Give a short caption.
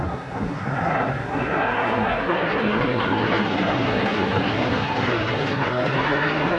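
Jet noise of a Panavia Tornado's twin RB199 turbofan engines as the jet passes overhead.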